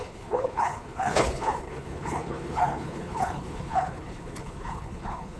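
Shelter dogs barking in short, repeated barks, roughly two a second, with a single thump about a second in.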